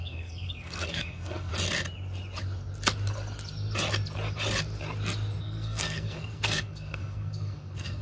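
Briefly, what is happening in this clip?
Bushcraft knife carving shavings down a stick of dry wood: a long run of irregular scraping strokes. Birds chirp and a low steady hum runs underneath.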